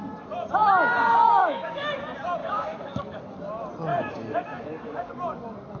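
Men's voices shouting and calling out during a football match, loudest about half a second in, with a single sharp knock about two and a half seconds in.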